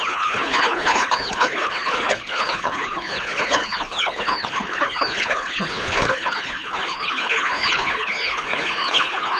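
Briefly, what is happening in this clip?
A large flock of brown hens clucking and chattering continuously, many birds calling over one another.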